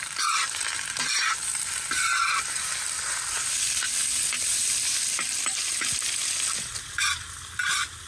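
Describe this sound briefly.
Diced fat sizzling in a large wide steel pan, with a metal spoon scraping and stirring against the pan in repeated strokes.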